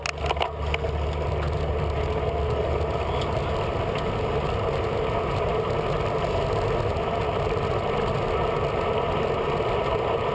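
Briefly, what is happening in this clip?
Steady wind and road noise from a bicycle-mounted action camera riding in a group road ride.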